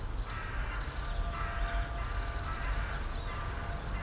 all the mornings of the ... - mar 8 2013 fri
8 March, ~08:00